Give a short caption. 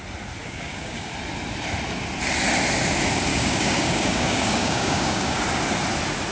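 Ocean surf on a beach.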